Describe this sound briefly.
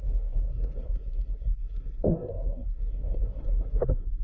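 Underwater sound picked up through an action camera's waterproof housing.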